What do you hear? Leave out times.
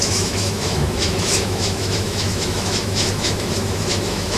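Cloth hand puppets being handled: quiet, irregular rustling and scratching of fabric.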